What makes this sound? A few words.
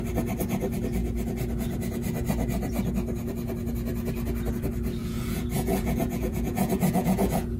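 crayon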